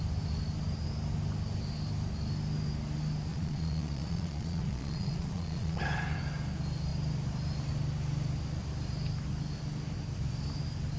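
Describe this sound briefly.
Insects chirping in a steady, pulsing rhythm.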